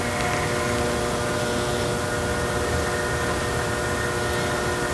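Electric motor of a bead roller running with a steady hum, coming on suddenly, as a 3-inch steel exhaust tube is rolled through its dies to press a bead into it.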